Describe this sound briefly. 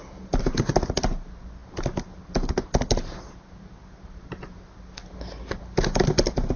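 Typing on a computer keyboard: rapid keystrokes in two spells.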